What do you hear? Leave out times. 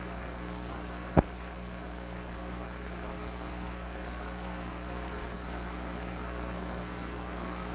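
Steady electrical mains hum and hiss on the soundtrack of an old film transfer with no live sound.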